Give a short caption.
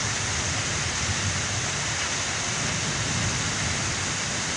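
Torrential thunderstorm rain pouring down in a steady, loud hiss: a very heavy downpour.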